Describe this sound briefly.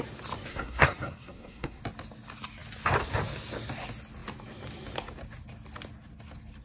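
Pages of a paperback colouring book being turned one after another, each turn a short papery swish and rustle, with a hand brushing over the paper between turns.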